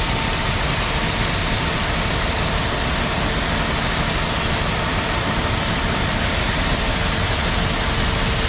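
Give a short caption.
High-pressure water jet hissing steadily as it sprays against a dump truck's steel body and rear tyres, over a steady machine hum with a faint held whine.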